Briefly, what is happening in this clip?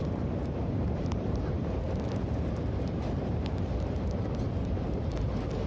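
Passenger train running, heard from the coach: a steady rumble with wind on the microphone and scattered faint clicks.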